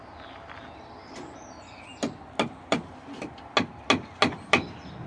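Hammer blows on the wooden formwork of a lintel set on a concrete-block wall: about eight sharp strikes, roughly three a second, starting a little over one and a half seconds in.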